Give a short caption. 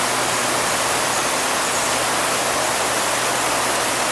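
River water rushing over rocks in shallow rapids: a steady, even rush with no change in level.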